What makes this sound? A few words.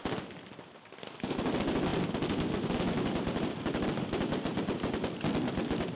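firecrackers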